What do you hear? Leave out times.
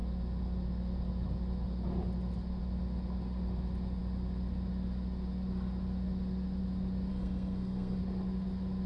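Class 172 Turbostar diesel multiple unit running at speed, heard from inside the passenger saloon: a steady low drone from its underfloor diesel engine with the train's running noise.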